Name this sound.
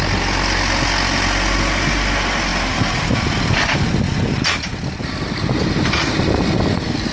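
backhoe loader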